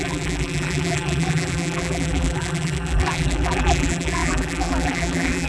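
Indistinct voices of people talking at a distance, over a steady low rumble of outdoor background noise.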